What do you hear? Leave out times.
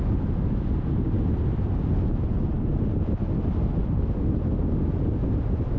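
Steady wind buffeting on a car-mounted camera's microphone at highway speed, with a deep rumble from the road and the moving car underneath.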